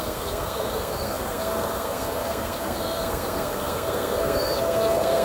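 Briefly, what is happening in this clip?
Distant Boeing 777-300 jet airliner on final approach.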